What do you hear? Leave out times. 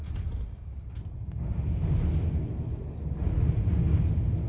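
Running noise inside a Deutsche Bahn Intercity 2 double-deck coach in motion: a low rumble that swells and fades, with scattered clicks from the running gear.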